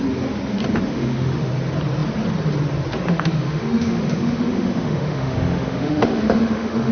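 Sharp clicks and knocks of plastic under-tray fasteners being undone with a screwdriver and the tray being handled, a few times over a steady low hum.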